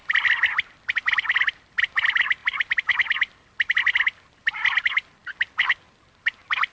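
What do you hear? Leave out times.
Common quail calling: short, fast-pulsed notes repeated in quick runs, almost without a break.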